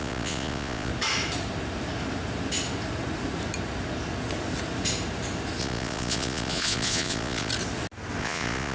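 Chopsticks scraping natto out of a small natto cup onto a rice bowl: a few light clicks and taps, with a short cluster about six and a half seconds in, over steady restaurant room noise. The sound drops out for an instant just after eight seconds.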